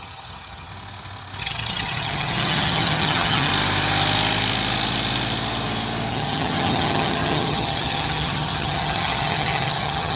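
Massey Ferguson 135 tractor engine running, then revving up sharply about a second in as it pulls away under the heavy load of an overloaded sack trolley. The engine note shifts again around seven seconds in.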